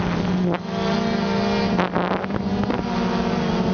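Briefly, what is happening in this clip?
Steady motor hum from the drone carrying the camera, holding a nearly constant pitch that shifts slightly now and then, with wind on the microphone.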